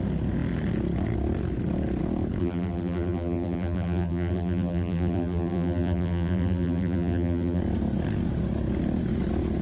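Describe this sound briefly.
Off-road dirt bike engine running while ridden along a dirt trail, loud and continuous, its note shifting up and down with the throttle.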